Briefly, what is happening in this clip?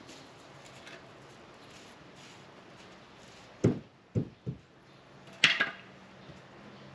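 Wooden knocks and thumps of 2x4 lumber being handled and fitted against a wall stud.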